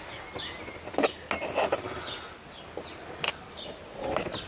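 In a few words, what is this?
bird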